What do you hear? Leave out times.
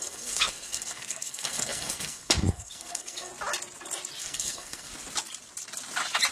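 Parrots feeding at close range.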